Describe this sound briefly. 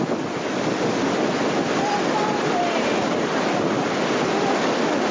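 Strong wind blowing across the microphone: a steady rushing noise.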